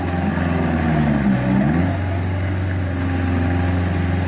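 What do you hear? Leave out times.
Kubota diesel engine of a hydraulic-drive swamp buggy running steadily under load.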